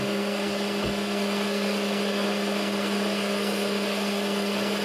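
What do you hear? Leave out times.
NutriBullet personal blender's motor running steadily at one pitch, blending a smoothie of milk and ice.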